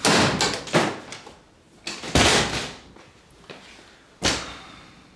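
A house's front door being opened and shut: a run of knocks and bangs, the loudest about two seconds in, and a last sharp thud about four seconds in.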